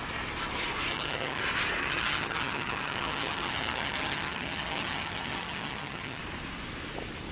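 City rain ambience: an even hiss of traffic tyres on wet roads mixed with rain on a clear umbrella, growing louder for a moment about one and a half seconds in as a vehicle passes.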